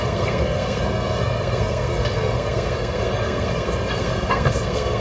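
A steady mechanical drone and hiss, with a few faint short knocks.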